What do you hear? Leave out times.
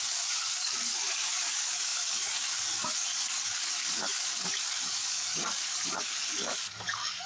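Marinated chicken pieces sizzling steadily as they fry in hot oil in a metal pot.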